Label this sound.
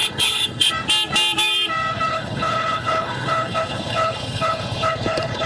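vehicle horn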